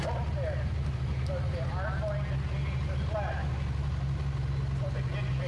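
The 1985 Chevrolet pickup's stock gasoline engine idling steadily at the end of its pull. People's voices can be heard talking over it.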